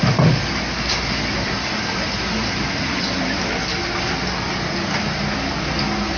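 A single dull knock on a wooden cutting board about half a second in, over steady background noise in the kitchen.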